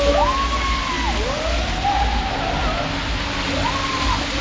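Water rushing over the top of a tube water slide, with three long rising-and-falling screams from the riders sliding down. A low steady hum runs underneath.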